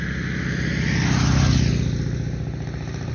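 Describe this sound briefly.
A motor vehicle driving past on the road.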